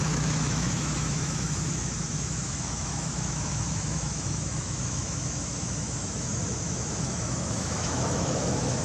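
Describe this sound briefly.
A steady engine hum, like a motor vehicle running, with a constant high hiss above it.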